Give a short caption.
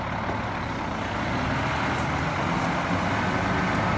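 Hyundai heavy dump trucks' diesel engines running steadily while their hydraulic hoists tip the beds and soil and rock spill out.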